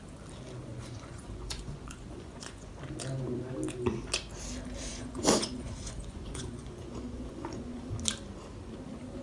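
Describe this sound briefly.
Close-miked eating of fried momos: bites and chewing with many short, sharp crunchy clicks.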